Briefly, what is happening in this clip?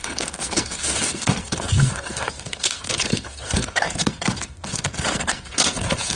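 Unboxing noises.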